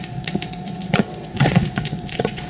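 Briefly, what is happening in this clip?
Fingers picking apart expanding spray foam and crinkling masking tape: faint scattered crackles and tearing.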